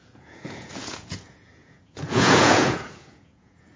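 A cardboard box being shoved across a tabletop: a few light bumps and rustles, then about two seconds in one loud scrape lasting about a second.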